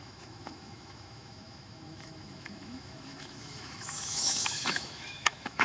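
Insects calling steadily at a high pitch, faint. About four and a half seconds in there is a brief rustle, followed by a few sharp clicks.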